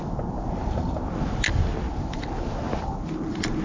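Steady low wind and river noise on the microphone, broken by two sharp clicks about two seconds apart.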